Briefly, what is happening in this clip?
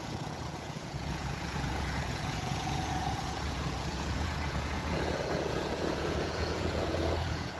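Motorcycle engine running steadily while riding, with wind and road noise rushing over the microphone.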